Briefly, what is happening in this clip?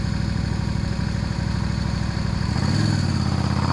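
Yamaha V Star 650 Custom's V-twin engine running at a steady pitch while cruising.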